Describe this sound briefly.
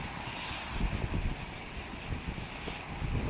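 Jet aircraft engine noise across an airport apron: a steady rushing hiss, with gusts of wind buffeting the microphone.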